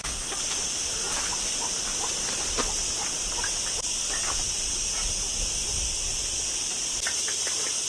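Steady high-pitched drone of insects in the background, with a few faint ticks and rustles scattered through it, more of them near the end.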